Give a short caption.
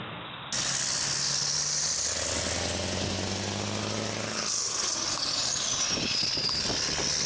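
Scania V8 truck engine pulling a loaded semi-trailer away and accelerating through the gears.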